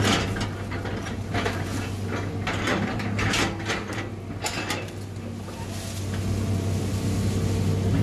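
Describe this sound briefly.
Skid steer engine running steadily, heard from inside the cab, with repeated cracks, snaps and metal clanks as the grapple grabs and crushes tree limbs and brush.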